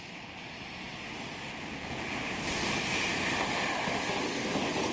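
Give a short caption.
Electric train running in along the platform.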